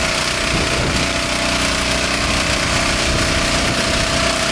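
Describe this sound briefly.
Hydraulic lift rig on a container-delivery trailer running while it raises a portable storage container, a steady mechanical drone with a held whining tone.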